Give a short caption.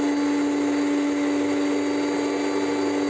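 Preethi Crown mixer grinder running steadily, blending egg whites and lemon juice in its steel jar.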